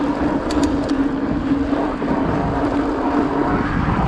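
29er hardtail mountain bike rolling at steady speed: a steady tyre hum with a rushing noise, and a couple of brief clicks about half a second in.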